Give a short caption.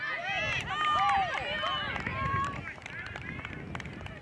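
Several high-pitched voices of players and spectators shouting and cheering over one another, with a few sharp claps, as a goal is scored at a girls' soccer match.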